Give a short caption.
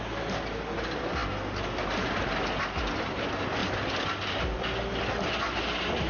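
Hiroshima Electric Railway 3800-series articulated tram No. 3808 passing on street track, its running gear humming and its wheels clicking over rail joints.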